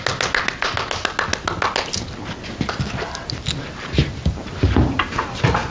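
A woman clapping her hands quickly and evenly, about ten claps a second for roughly two and a half seconds, as a summons. Then scattered light knocks and two heavier thumps, one about four and a half seconds in and one near the end.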